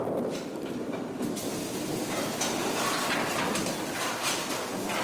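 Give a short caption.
Candlepin bowling ball rolling down a wooden lane, a steady rumble.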